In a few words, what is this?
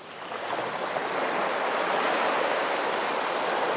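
ocean waves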